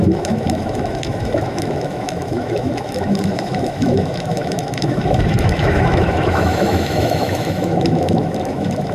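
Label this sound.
scuba bubbles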